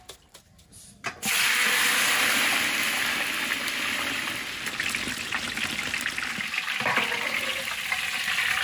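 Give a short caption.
Ingredients going into hot oil in a large cooking pot.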